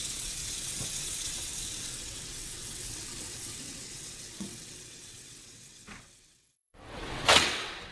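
Kitchen tap running into a stainless-steel sink: the water hiss starts just after the tap is turned on and fades away over about six seconds. After a moment of silence, a sudden loud noise comes near the end.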